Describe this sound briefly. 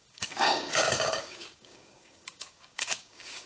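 Socket ratchet wrench clicking as it works a 14 mm sprocket nut off a motorcycle's rear sprocket stud.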